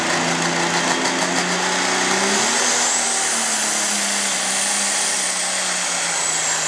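International Harvester super stock pulling tractor's turbocharged diesel running hard under full load. A high turbo whistle climbs about two and a half seconds in, holds, and falls away near the end. The engine note rises and then slowly sags as the pull goes on.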